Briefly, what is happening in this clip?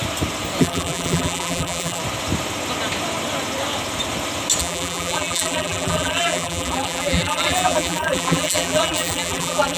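Engine of a truck-mounted crane running steadily, with faint voices calling now and then and a few sharp knocks.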